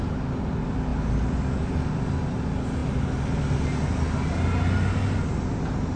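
Volvo B10BLE bus's Volvo DH10A-245 six-cylinder diesel engine idling with a steady low hum, heard from inside the saloon while the bus stands still. Other vehicles pass in front, adding a swell of rumble a little past the middle.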